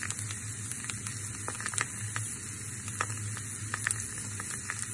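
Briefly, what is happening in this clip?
An egg frying in hot oil in a pan.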